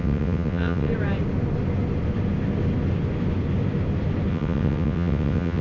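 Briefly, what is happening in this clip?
Combine harvester running steadily while cutting soybeans, heard from inside its cab: a constant low engine and machinery drone that does not change in level.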